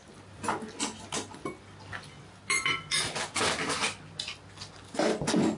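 Metal fork clinking and tapping on ceramic plates at a meal, in scattered short clicks with a cluster of ringing clinks about two and a half seconds in and louder knocks near the end.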